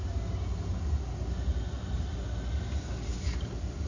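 Steady low engine rumble of a vehicle idling, with a short high scraping hiss about two and a half seconds in.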